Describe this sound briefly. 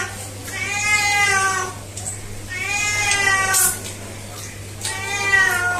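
A domestic cat meowing over and over.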